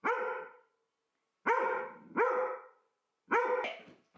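A large dog barking four times, each bark about half a second long and falling in pitch, with the middle two close together.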